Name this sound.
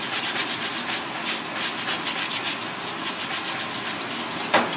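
tap water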